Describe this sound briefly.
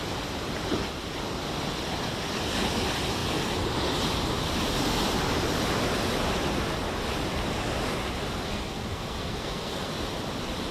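Sea surf breaking and washing on a rocky shore, with wind buffeting the microphone.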